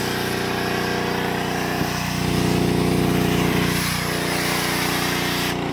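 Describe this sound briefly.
Small petrol engine of a pressure washer running steadily, with the hiss of water and foam spraying from a foam cannon.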